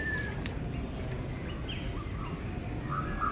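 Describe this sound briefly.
Outdoor ambience.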